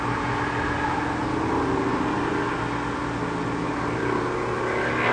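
Motors of a CNC microscope stage running as the stage moves, a steady hum with whining tones that shift in pitch partway through and briefly grow louder near the end.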